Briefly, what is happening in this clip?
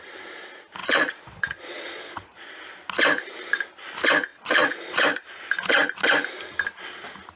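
Airsoft gun firing single shots.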